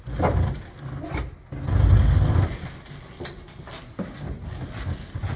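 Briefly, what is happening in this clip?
Irregular clunks, knocks and low rumbling thumps in a van's metal load area as a heavy Harley-Davidson touring motorcycle is manoeuvred toward the rear ramp, its engine not running.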